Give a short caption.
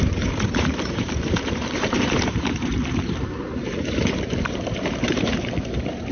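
Shared electric scooter rolling over bumpy park grass: a steady rumble from the wheels and deck, with frequent small rattles and knocks, and wind on the microphone.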